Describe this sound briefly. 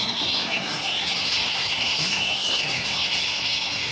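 A dense, steady chorus of many birds calling at once: a continuous high chatter of overlapping chirps and squeals.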